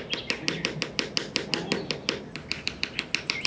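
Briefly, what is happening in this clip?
Chirping birds and insects.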